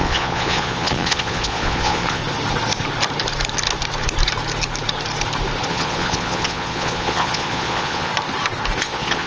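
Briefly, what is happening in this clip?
Bamboo poles and tomato plants being handled while a bamboo trellis is tied up: scattered knocks and clicks with leaf rustling over a steady outdoor hiss.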